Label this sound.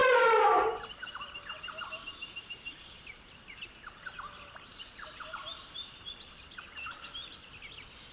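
elephant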